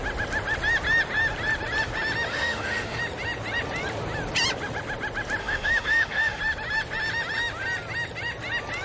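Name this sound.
birds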